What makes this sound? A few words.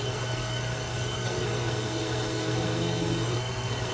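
stepper motor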